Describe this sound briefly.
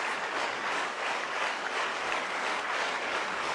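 Large audience applauding, many hands clapping in a steady, sustained ovation.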